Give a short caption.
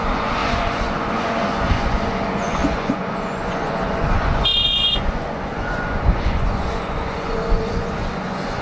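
Heavy diesel engines running steadily: a Hitachi Zaxis 350H excavator working as it loads dirt, and the idling dump truck beside it. Steady whining tones sit over the engine rumble.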